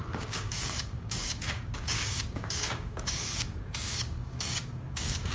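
Aerosol rattle can of VHT Roll Bar & Chassis paint hissing in short bursts, about two a second, laying down a light tack coat.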